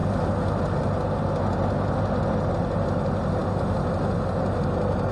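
Tractor-driven wheat thresher running steadily: a constant low engine drone with the machine's even mechanical noise.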